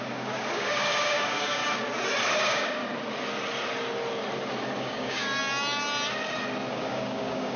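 Several Formula One cars' 2.4-litre V8 engines running on the starting grid, with the revs rising and falling. About five seconds in, one engine's whine drops sharply in pitch.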